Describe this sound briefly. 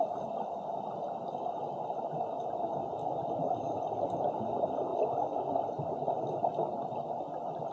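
Underwater ambience picked up by an action camera in the sea: a steady, muffled rush of water with no distinct events.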